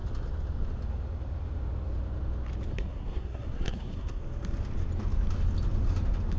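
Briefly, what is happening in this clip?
Iveco Urbanway 12 city bus idling at a stop, with a steady low engine rumble.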